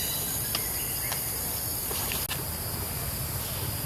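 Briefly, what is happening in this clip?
Steady high-pitched drone of insects in the undergrowth.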